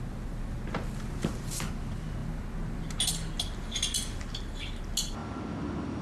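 Kitchen clatter of dishes and cutlery: a few separate knocks, then a quick run of light, bright clinks. About five seconds in it cuts off, leaving a quieter steady background.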